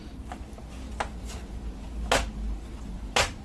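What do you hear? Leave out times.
Sharp plastic clicks as a pry tool works around the edge of a Dell Inspiron 15 3573's plastic bottom panel, its retaining clips snapping loose. About five separate clicks.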